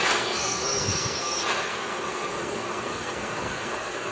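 Steam locomotive on a hand-pushed turntable, hissing steam: a loud burst of hiss in the first half-second and another just before two seconds, with a thin high squeal between them, over a steady hiss.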